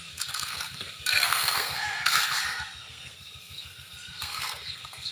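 Steel hand trowel scraping and smoothing wet sand-and-cement mortar in a few rough strokes, the longest about a second in. A low, steady throbbing hum runs underneath.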